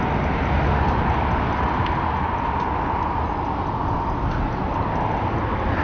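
Steady rush of wind and road noise on a helmet-mounted action camera's microphone while riding a bicycle at speed, with a faint steady whine underneath.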